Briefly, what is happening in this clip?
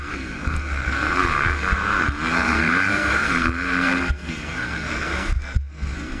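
250-class motocross bike's engine heard from the rider's helmet camera, revving up and down over and over as the rider works the throttle and gears around the track, with a steady rush of wind over the microphone.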